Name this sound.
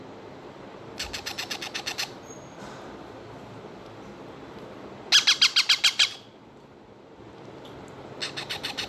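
parrot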